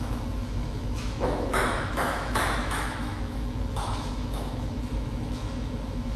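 Table tennis ball bounced between points: a run of light, sharp clicks about three or four a second, then a few scattered ones, over a low steady hall hum.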